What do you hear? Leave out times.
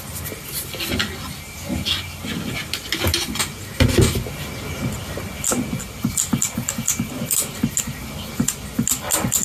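Scattered small clicks and taps of hard plastic parts being handled.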